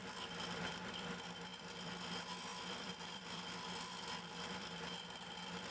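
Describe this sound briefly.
Valve refacing machine running with an intake valve spinning in its chuck, a steady hum.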